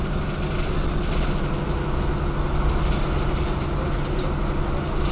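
Mercedes-Benz O 405 N city bus running steadily, a loud, deep engine drone with no change in pitch.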